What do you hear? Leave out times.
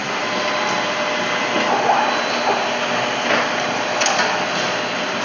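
HP LaserJet M436nda A3 laser copier running as it prints an A3 copy: a steady mechanical whir with a few sharp clicks as the sheet feeds through and out to the exit tray.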